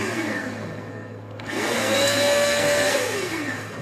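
An electric appliance motor winding down. About one and a half seconds in it starts again, spins up to a steady whine, and winds down near the end.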